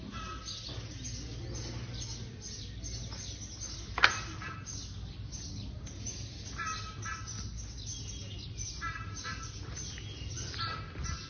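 Birds chirping in short repeated bursts over a steady low hum, with one sharp click about four seconds in.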